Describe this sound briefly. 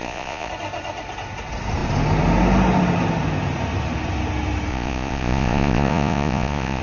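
Mack LE refuse truck's natural-gas engine running.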